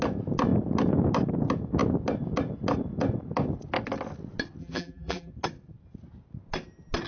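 A hammer strikes steel bolts, driving them into drilled holes in a log's end grain: a steady run of metallic taps about three a second, a pause about five and a half seconds in, then two harder blows near the end.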